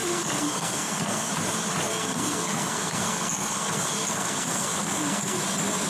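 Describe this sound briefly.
Star Trac treadmill in use by a runner: a fast, even rhythm of footfalls on the moving belt over the steady whir of the machine.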